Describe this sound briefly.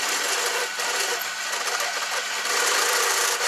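Workshop sounds of metal parts and tools being handled, with scattered clicks and knocks.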